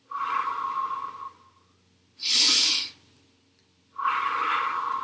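A woman doing a deep-breathing exercise: a long blow out, a short, louder breath in through the nose as if smelling a flower about halfway through, then another long blow out.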